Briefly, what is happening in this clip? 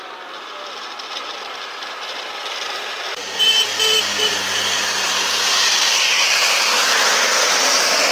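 Homemade wooden race cart (carruzzuna) on ball-bearing wheels rolling down an asphalt street and passing by.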